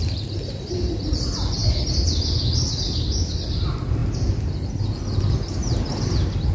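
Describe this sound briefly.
Small birds chirping and twittering continuously over a steady low outdoor rumble.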